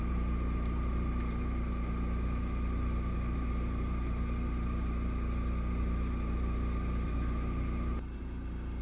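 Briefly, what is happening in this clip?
Steady mechanical hum like a motor or engine running at idle, with a steady whine above it and no change in speed.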